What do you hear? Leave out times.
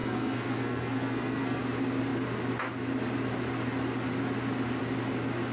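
A steady electric hum from a kitchen appliance's motor or fan, with a few sharp clinks of utensils against pots or dishes.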